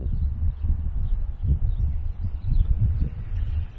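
Wind buffeting a phone microphone outdoors, an uneven low rumble, with faint bird chirps in the background.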